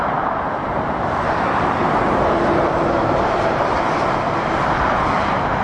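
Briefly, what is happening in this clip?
Road traffic: lorries and cars driving past on a main road.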